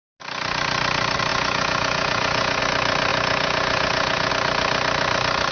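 VW ALH 1.9 TDI four-cylinder diesel idling steadily, with the sound cutting out briefly just after the start.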